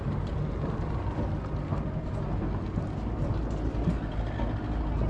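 A boat's motor running steadily as it heads out across the lake, a low rumble mixed with wind and water noise.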